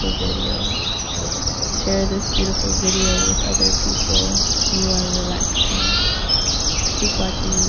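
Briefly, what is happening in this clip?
A dense chorus of many songbirds singing at once, with overlapping high chirps and trills and low, repeated notes underneath.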